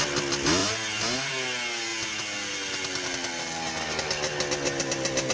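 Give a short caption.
WSK 175's single-cylinder two-stroke engine running on a Hall-effect contactless ignition, idling with a steady regular beat.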